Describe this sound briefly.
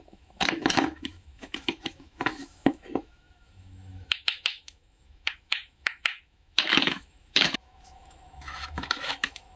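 Clicks, taps and rattles of hard toy play-food pieces and a wooden toy knife being handled against a wooden cutting board, in scattered single taps and quick clusters.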